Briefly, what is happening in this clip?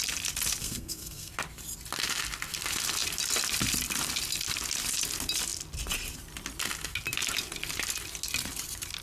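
Hands crushing and crumbling dry blocks of dyed gym chalk: an irregular run of crisp crunches and crackles as the blocks break apart into powder.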